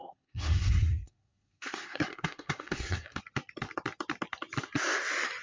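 Fingernails tapping quickly and unevenly on a brown cardboard mailer, as an ASMR tapping trigger, after a low muffled thud at the start; near the end the tapping gives way to a scratchy rubbing on the card.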